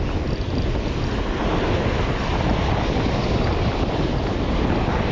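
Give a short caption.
Wind on the microphone over surf washing across the reef rocks, a steady loud rush with heavy low rumble.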